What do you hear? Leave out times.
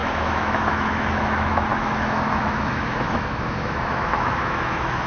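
Roadside traffic ambience.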